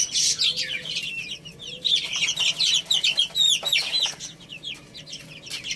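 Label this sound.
chick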